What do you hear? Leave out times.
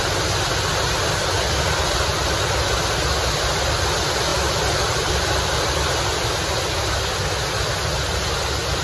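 A steady hiss of noise, even and unbroken, with no distinct knocks, calls or voices standing out of it.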